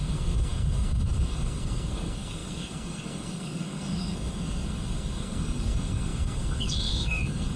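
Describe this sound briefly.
Steady low rumble of wind on the microphone with a few short high bird chirps.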